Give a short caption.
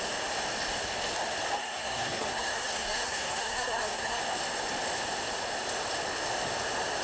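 Heavy rain pouring down in a loud, steady rush during a violent thunderstorm.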